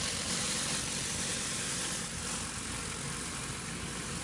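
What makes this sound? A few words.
surface cleaner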